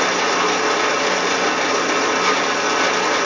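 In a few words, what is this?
drill press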